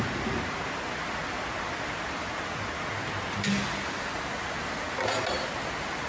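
Steady hiss of rain, with a sharp knock about three and a half seconds in and two or three quick metallic clanks a second and a half later, from a tyre and a steel tyre lever being handled on a tyre-changer machine.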